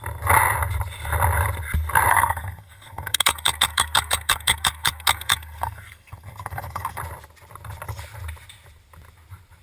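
A paintball marker fires a rapid string of about a dozen shots, roughly six a second, for about two seconds. Before it come loud bumps and rustling as the player moves. After it there is quieter shuffling.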